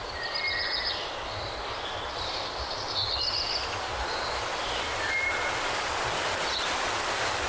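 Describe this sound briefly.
Outdoor ambience.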